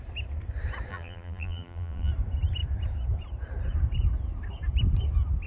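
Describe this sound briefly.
Gulls calling.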